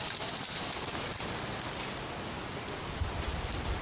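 Dry leaves and twigs crunching and crackling underfoot as someone scrambles up a dry, rocky slope, busiest in the first second and a half and then fading. A brief low rumble near the end.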